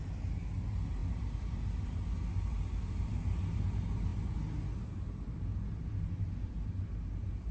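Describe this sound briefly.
Steady low rumble inside a moving car's cabin, engine and road noise together, with a fainter hiss of tyres on the wet road.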